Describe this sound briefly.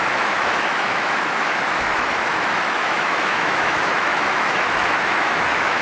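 A large audience applauding steadily, the clapping sustained without a break.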